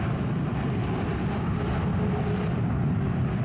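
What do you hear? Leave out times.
Twin-engine Boeing 787 Dreamliner on final approach with its landing gear down.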